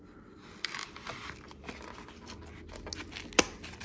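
Fixed-blade knife sliding into a nylon sheath, with soft scraping and fabric rustling as it is worked in, then one sharp click near the end as the sheath's retention-strap snap is pressed shut.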